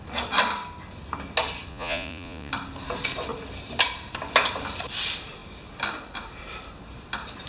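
Irregular metallic clinks and clicks of hand tools, a ratchet and socket, working on the bare top of a Powermore mower engine.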